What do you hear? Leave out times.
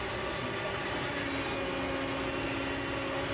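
Kobelco hydraulic excavator's diesel engine running steadily as it digs into the hillside.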